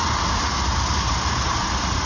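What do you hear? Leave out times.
Large-scale model train running on its track: metal wheels rolling and clattering along the rails under a long string of passenger and coal cars.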